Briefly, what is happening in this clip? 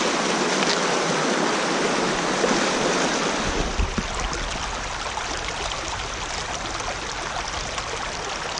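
Shallow stream rushing over rocks in a riffle, a steady, close water noise.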